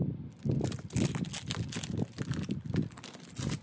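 Clear plastic packaging sleeve crinkling irregularly as it is handled and a paper brochure is slid out of it, the sharp crackles starting about half a second in.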